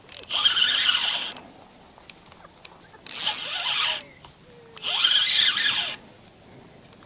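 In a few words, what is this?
fishing reel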